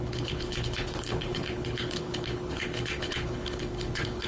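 Sparrows Octo Rake scrubbing in and out of a Brinks solid brass pin-tumbler padlock under light tension: a quick, irregular run of small clicks as the rake passes over the pins.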